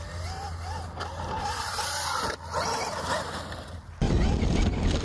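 Traxxas UDR radio-controlled truck's electric motor whining up and down in pitch with the throttle as the truck drives and slides in loose dirt. About two-thirds of the way in, the sound jumps suddenly to a much louder, rough rumble.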